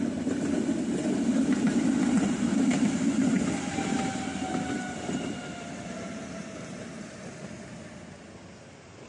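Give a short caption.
Tatra T5C5 trams running past on ballasted track, wheels rumbling and clattering over the rails as they near.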